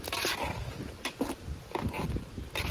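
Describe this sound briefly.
Metal ladle stirring chicken gravy in a large aluminium pot, scraping and clinking against the pot in irregular strokes over the gravy's boiling bubbles.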